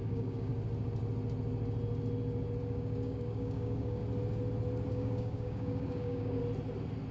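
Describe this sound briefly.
Inside a New Flyer D60LF articulated diesel bus under way.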